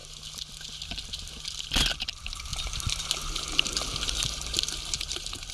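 Underwater: a steady patter of small clicks and crackles from the surge, mixed with the crunching of a white seabream's jaws crushing shells and crustaceans. About one and a half seconds in, one sharp loud snap from a speargun firing.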